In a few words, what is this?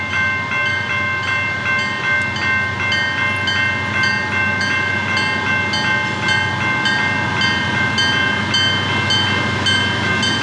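crossing bell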